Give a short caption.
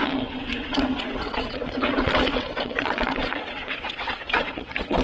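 Mountain bike rolling fast down a dirt singletrack: tyres crunching over the dirt, with frequent knocks and rattles from the bike as it hits bumps and rocks, and a steady buzz from the coasting rear hub. Low wind rumble on the handlebar-mounted camera's microphone.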